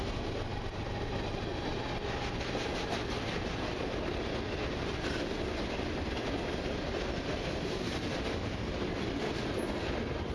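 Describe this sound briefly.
Freight train led by two CN GE diesel-electric locomotives approaching and passing close by.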